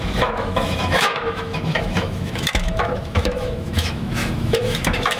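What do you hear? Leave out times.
Irregular knocks and clatter of feet and hands on a ladder as someone climbs down it onto gravel, with handling noise close to the microphone, over a steady hum.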